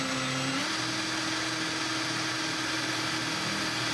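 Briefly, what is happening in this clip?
A cordless drill boring through MDF.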